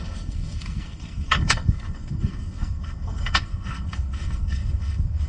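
Plastic fluid bottle being squeezed and handled while filling a transfer case with ATF: a few sharp clicks and faint taps over a steady low rumble.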